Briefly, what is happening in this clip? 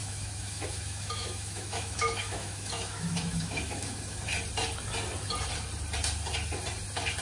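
A steel spoon stirs and scrapes inside an earthenware clay pot on a gas flame, over a light sizzle of food frying.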